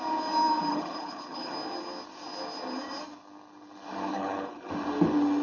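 Radio receiver's loudspeaker output as the RF tuner's variable capacitor is turned: hiss and static with short snatches of a broadcast station coming and going. The level dips about halfway through and rises again near the end.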